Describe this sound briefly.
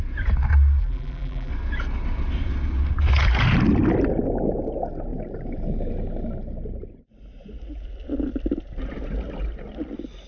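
Low rumble on the open deck of a dive boat.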